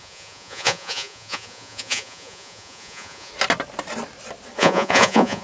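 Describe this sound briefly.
Plastic trim hatch at the base of a Mercedes Marco Polo's rear bench seat being pushed and jiggled back into place: irregular clicks, knocks and rattles of the panel and its spring catch against the seat base.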